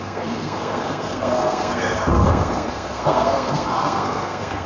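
Whiteboard eraser rubbing across a whiteboard in two stretches of wiping, with a dull thump near the middle.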